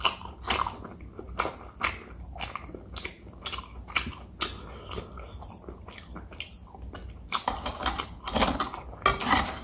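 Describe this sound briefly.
Close-miked chewing of shrimp fried rice: many small irregular crunches and wet mouth clicks. A spoon scrapes and clicks against the frying pan as more rice is scooped.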